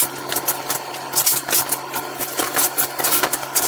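Irregular footsteps with scattered small clicks and knocks, the loudest about one and a half seconds in, over a faint steady hum.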